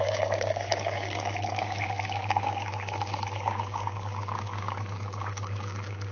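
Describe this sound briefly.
Hot water just off the boil poured in a steady stream into a large glass mug, the sound of the filling rising in pitch as the mug fills.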